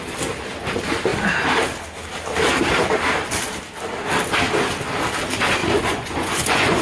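Rustling and crinkling of a large diamond-painting canvas and its clear plastic cover film as it is handled and unrolled, coming and going irregularly.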